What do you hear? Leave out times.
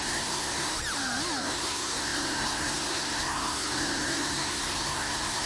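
FPV drone's motors and propellers whining, the pitch mostly holding steady but dipping and rising with the throttle.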